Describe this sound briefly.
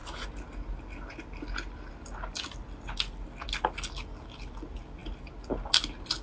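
Close-miked eating sounds: a person chewing and biting chicken leg, with many small, sharp, wet clicks and a few louder, longer bursts spread through.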